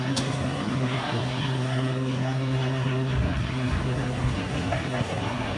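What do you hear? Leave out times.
Heavy diesel machinery engine running steadily at idle, a constant low drone, with a few faint clicks and knocks.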